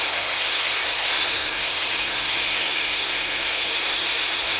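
Proxxon long-neck angle grinder's cutting disc grinding into a hard-steel coil spring, a steady high grinding hiss over the motor's hum, which sinks slightly in pitch as the disc bears into the steel.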